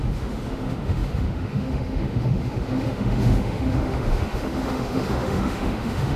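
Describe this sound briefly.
Motor yacht engines droning steadily with the rush of water from the hull and wake, growing louder as the boat comes closer.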